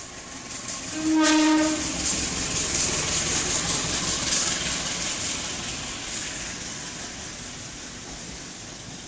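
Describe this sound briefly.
CC201 diesel-electric locomotive approaching and passing at close range.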